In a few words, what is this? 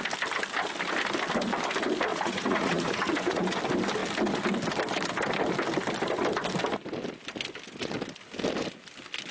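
hail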